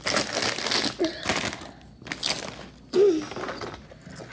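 Plastic snack-chip bag of Chester's Fries crinkling as it is handled and a hand reaches in, dense rustling for about two seconds, then sparser. A short vocal sound about three seconds in is the loudest moment.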